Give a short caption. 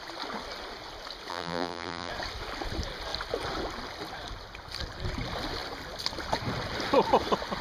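Shallow river current rippling and splashing around a kayak being paddled downstream.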